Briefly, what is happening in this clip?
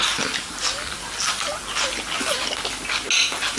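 A man biting into a chicken fillet burger in a soft bun and chewing it with his mouth closed: scattered soft mouth clicks and smacks.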